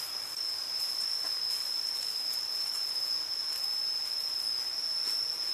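Insects droning in the forest: one steady, high-pitched, unbroken tone over a faint hiss.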